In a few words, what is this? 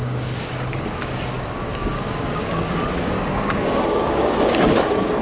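car engine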